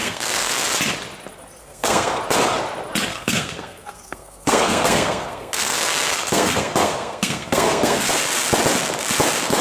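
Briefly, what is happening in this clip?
Aerial fireworks bursting in rapid succession: many sharp bangs close together.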